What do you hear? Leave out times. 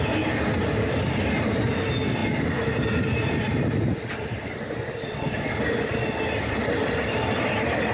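Double-stack intermodal freight train passing close by: a loud, steady rolling of steel wheels on rail, with wheel squeal and clickety-clack over the rail joints.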